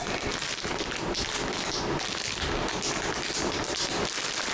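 Clear plastic zip bag full of small packets of diamond-painting drills crinkling as it is handled and turned, with many small crackling ticks.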